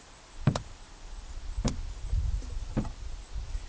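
Three sharp taps at an even pace, about one a second, with a low rumble between them.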